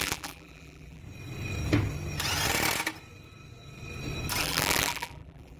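Handheld electric drill run in bursts: a short burst at the start, then two longer runs of about a second each that swell up and cut off.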